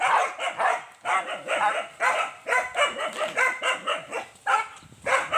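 Young dogs barking rapidly and excitedly, about three barks a second with a short pause near the end, baying at a small animal tied to a tree as they are trained to hunt.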